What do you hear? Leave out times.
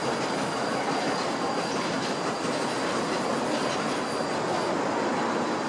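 Nickel Plate Road 765, a 2-8-4 Berkshire steam locomotive, and its passenger cars rolling across a steel girder bridge: a steady rumble of wheels on rail.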